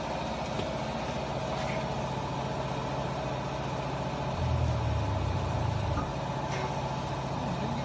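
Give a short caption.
Hydraulic power unit of a vertical household baler, with electric motor and pump, running with a steady hum while the ram presses the load.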